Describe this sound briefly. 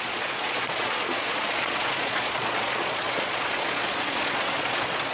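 Steady crackling hiss of many knobby mountain-bike tyres rolling over a dirt and gravel road as a pack of riders passes close by, with a constant patter of small ticks.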